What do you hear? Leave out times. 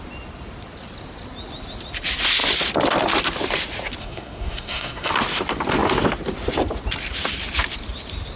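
Sheets of paper rustling and crackling as they are handled, in several bouts with quiet gaps between.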